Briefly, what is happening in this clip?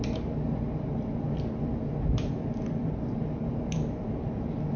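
Crab leg shells cracking and snapping as they are broken open by hand.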